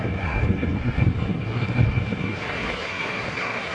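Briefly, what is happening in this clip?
Airbus A320 jet engines running on landing approach: a steady high whine over a rushing noise.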